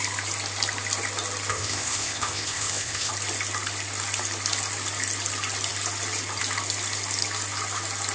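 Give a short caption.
Steady rush and trickle of water circulating in an aquarium, with a constant low hum underneath.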